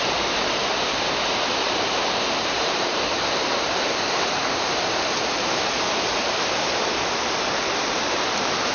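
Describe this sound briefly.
Mountain stream rushing over rocks in whitewater: a steady, even roar of water.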